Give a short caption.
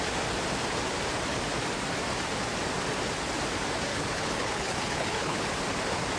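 Waterfall.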